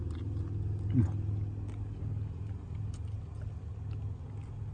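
A man chewing a mouthful of wrap, with scattered wet mouth clicks and one brief louder sound about a second in, over a steady low hum.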